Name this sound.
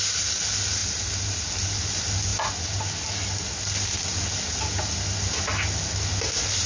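frying garlic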